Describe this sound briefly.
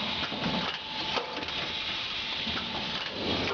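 Rotary turntable cup filling and sealing machine running.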